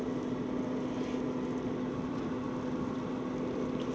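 Pit Boss pellet smoker's fan running with a steady hum during its shutdown cycle, burning off the pellets left in the auger.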